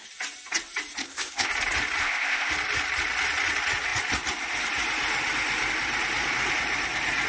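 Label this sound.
diesel engine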